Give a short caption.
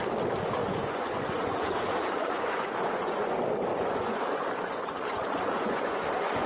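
Small sea waves washing and lapping.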